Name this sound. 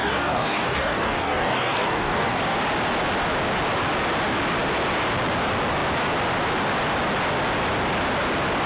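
wind noise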